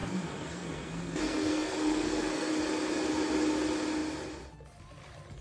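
Vitamix blender running, puréeing a jerky marinade of herbs, red bell pepper and orange juice. A little over a second in it jumps to a higher, louder speed, then it switches off and winds down near the end.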